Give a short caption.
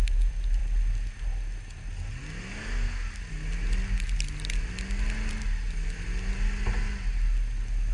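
Lifted Chevrolet Avalanche's V8 running through an aftermarket Dynomax Bullet exhaust while it ploughs through deep snow, with a heavy wind rumble on the outside-mounted camera and snow crunching under the tyres.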